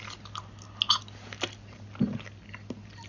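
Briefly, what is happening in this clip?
A person chewing a bite of milk chocolate caramel sea salt bar: faint, irregular chewing clicks.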